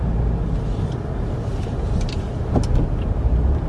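Car cabin noise while driving: a steady low engine and road rumble, with a few faint clicks a little past the middle.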